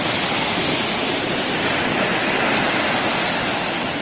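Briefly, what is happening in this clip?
Small sea waves washing up a beach.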